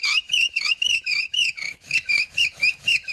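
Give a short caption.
Shoestring bow drill worked hard.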